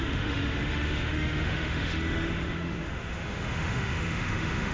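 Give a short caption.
Motorcycle engine running while riding, its pitch rising and falling as the throttle changes.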